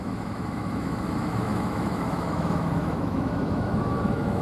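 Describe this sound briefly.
A TER regional train running past along the platform.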